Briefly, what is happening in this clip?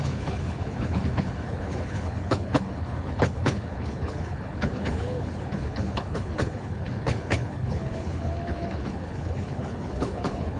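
A 12-inch gauge miniature railway train running, heard from an open passenger carriage: a steady low rumble with sharp, irregularly spaced clicks of the wheels passing over rail joints.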